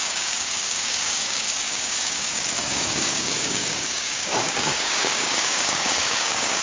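Heavy downpour, a cloudburst of rain pouring onto a wet street and plants as a steady dense hiss. A car's tyres swish past on the wet road about four seconds in.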